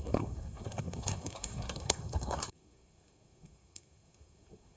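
A dog eating from a metal bowl, with close crunching and clicks and one sharp clink a couple of seconds in. After about two and a half seconds it gives way suddenly to faint, scattered crackles from a campfire.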